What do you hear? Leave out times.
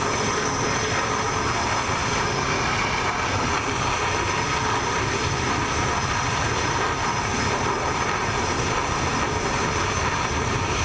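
F/A-18 jet engines running on an aircraft carrier flight deck: a steady roar with a high whine.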